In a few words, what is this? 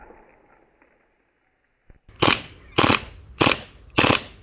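airsoft pistol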